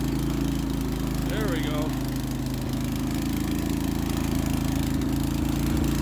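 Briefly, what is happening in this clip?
Honda HS80 snowblower's small engine running steadily after its carburetor was cleaned.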